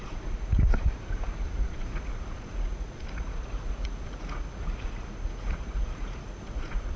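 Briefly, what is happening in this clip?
Dragon boat paddles dipping and splashing in the water as the crew strokes, with water moving along the hull.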